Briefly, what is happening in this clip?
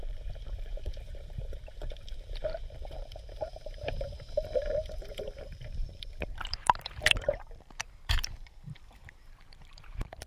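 Sea water sloshing and gurgling around a camera held at and under the surface while swimming, in irregular splashy bursts.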